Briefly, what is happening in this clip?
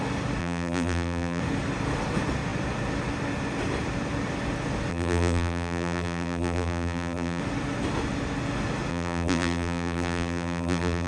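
Tosa Kuroshio Railway 8000 series diesel railcar running along the line, heard from inside the car: a steady engine drone and wheel-on-rail rumble, with a few irregular clicks from the wheels passing rail joints.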